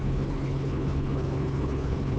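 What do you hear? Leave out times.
Helicopter in flight: a loud, steady engine and rotor drone with a strong low hum that does not change.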